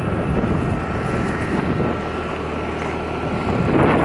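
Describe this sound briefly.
Wind rushing over the microphone while moving, with a steady low hum of a vehicle engine underneath.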